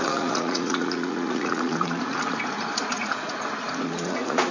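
Water bubbling in a tall glass beaker bong as smoke is drawn through it, a steady gurgle with a sharp click near the end.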